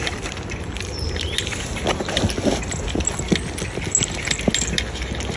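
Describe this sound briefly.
A litter of cavapoo puppies eating raw minced meat from a stainless steel feeding bowl: quiet, irregular wet smacking, chewing and licking clicks.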